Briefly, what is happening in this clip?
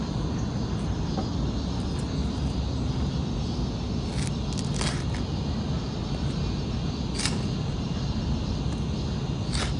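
Steady outdoor background of low rumble and a faint high steady buzz. Over it come a few short scratchy ticks.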